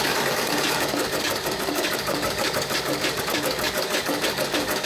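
Ricoma TC-1501 15-needle commercial embroidery machine running and stitching, a fast, even rhythm of needle strokes.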